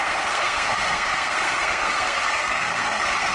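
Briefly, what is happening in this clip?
Steady rush of water pouring out of a culvert below a concrete spillway, with two louder noisy surges.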